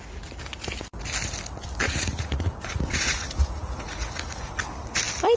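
Footsteps on a frozen dirt path strewn with dry leaves, irregular short steps over a low rumble, with one spoken word near the end.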